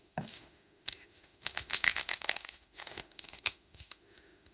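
Plastic wrapper of an Upper Deck hockey card pack being torn open by hand: sharp crinkling rips in short spurts, busiest about two seconds in, then dying away near the end.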